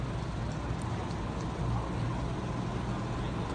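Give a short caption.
Steady low hum under a continuous outdoor background noise, with no distinct events.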